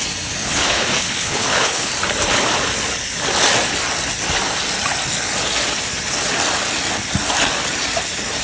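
Tap water running into a sink while hands turn and swish wet mustard greens, with splashing and leafy rustling over a steady hiss of water.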